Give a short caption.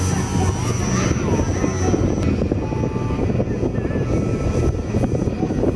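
Electric RC aerobatic plane, a 46-inch Yak 55 with an Omega brushless motor turning a 13x6.5 APC propeller, flying past.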